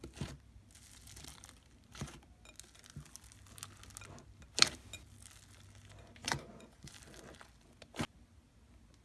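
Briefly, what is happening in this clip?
Hands squishing, poking and stretching white-glue slime packed with foam chunks, giving a run of sticky pops, crackles and tearing sounds.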